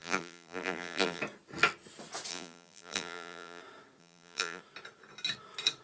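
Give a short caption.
Bench vise being cranked shut on a cordless screwdriver: irregular metallic clicks and clinks from the vise's sliding steel handle bar and screw.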